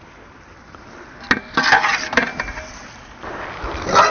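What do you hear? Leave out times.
A metal ladle clinking and scraping against a large aluminium cooking pot as whole chickens are worked into a thick tomato-onion masala.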